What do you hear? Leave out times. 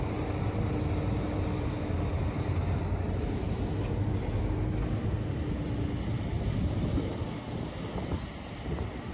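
Heavy diesel earthmoving machinery running steadily with a low drone.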